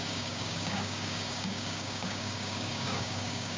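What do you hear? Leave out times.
Pork, onion and tomato sizzling in a frying pan while being stirred with a metal spatula, with scattered clicks and scrapes of the spatula against the pan, over a steady low hum.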